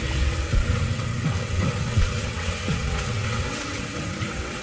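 Chopped onion, leek and garlic sizzling steadily in hot oil in a non-stick pot, stirred now and then with a silicone spatula.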